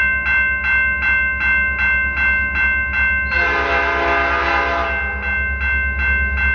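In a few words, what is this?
train horn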